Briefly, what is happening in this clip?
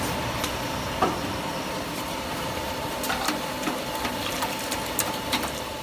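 Steady background noise of a noodle stall with a faint high hum running under it, and a few light clicks and taps of cooking utensils: a wire strainer and ladle against the steel noodle pot.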